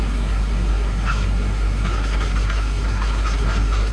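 A pink felt-tip marker squeaking on paper as strokes of shading are filled in. There is one squeak about a second in, then a quick run of short squeaks, about four a second, over a steady low electrical hum.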